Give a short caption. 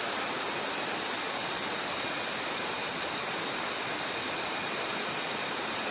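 F-35A Lightning II's F135 turbofan running at idle during hot-pit refuelling: a steady jet noise with high, even whining tones.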